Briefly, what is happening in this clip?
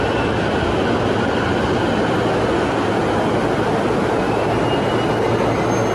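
Electric commuter train rolling slowly into a station platform and coming to a stop: a steady rumble of wheels and running gear.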